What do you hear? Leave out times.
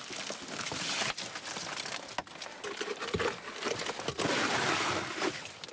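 Ice crunching and cracking in a dense, irregular crackle, as from chunks of ice in the bottom of a canoe.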